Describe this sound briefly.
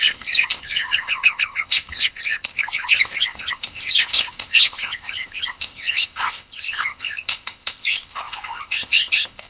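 Male budgerigar warbling: a long, rambling run of chatter, squeaky chirps and sharp clicks.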